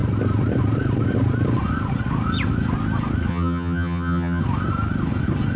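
Emergency vehicle siren in a fast yelp, rising and falling about three times a second, over a steady low rumble.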